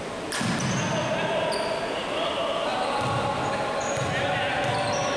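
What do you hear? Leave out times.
Basketball game sounds in a large hall: the ball bouncing repeatedly on the wooden court, many short high sneaker squeaks, and players' voices calling out, all echoing.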